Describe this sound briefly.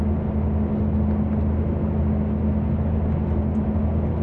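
Scania K124 coach's rear-mounted 12-litre six-cylinder diesel heard from inside the passenger cabin, cruising with a steady engine hum and constant road noise.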